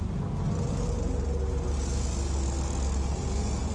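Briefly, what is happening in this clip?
Sportfishing boat's engines running under way with a steady low rumble, over the hiss of wake and wind.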